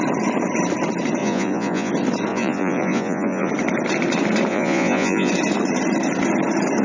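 Vintage Vespa-style scooter engines running steadily while riding along a city street, a dense, even engine noise with no changes in pace.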